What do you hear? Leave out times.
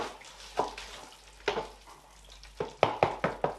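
Hand work with lime plaster. First come quick clicks and knocks of powder being scooped and mixed in a plastic tray.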